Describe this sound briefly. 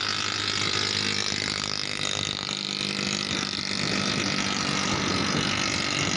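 Vehicle on the move.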